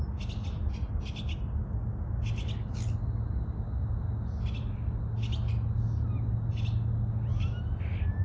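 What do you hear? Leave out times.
Common starlings calling from a treetop: short, harsh, clicky notes in quick clusters, with two rising whistles, over a steady low rumble.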